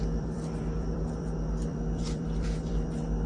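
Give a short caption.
Steady low hum in a small room.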